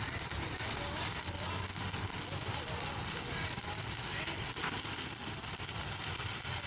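Stick-welding arc at about 135 A with a 3.2 mm electrode, crackling and sizzling steadily with many sharp crackles as it runs a bead on 12 mm steel plate.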